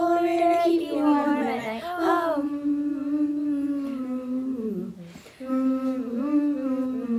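Girls' voices singing a long held "oh", then humming two slow phrases, each dropping in pitch at its end.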